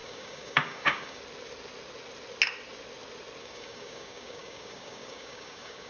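Bacon, chorizo and chopped vegetables sizzling steadily in a pot, with two sharp taps close together about a second in and a third about a second and a half later.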